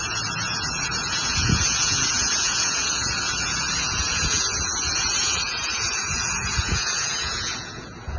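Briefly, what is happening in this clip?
Steam jetting from the steam wand of a Gaggia two-group espresso machine.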